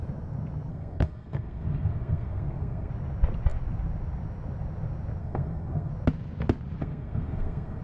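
Aerial fireworks bursting: a sharp bang about a second in, two more close together around six seconds in, then a rapid crackle near the end, over a steady low rumble.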